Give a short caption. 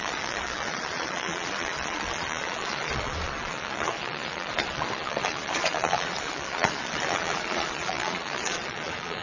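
Small woodland brook running steadily over rocks.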